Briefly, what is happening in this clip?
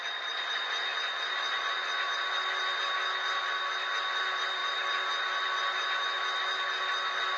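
Tsunami sound decoder's diesel dynamic brake effect in an HO-scale Athearn GP49.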